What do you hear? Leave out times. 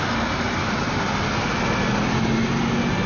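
Steady road-traffic noise from a slow convoy of police motorcycles and fire engines.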